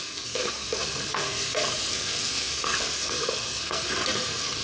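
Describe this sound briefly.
Chopped garlic, onion and bell pepper sizzling in rendered bacon and calabresa sausage fat in an aluminium pot, with a plastic spoon scraping and tapping the pot as it is stirred.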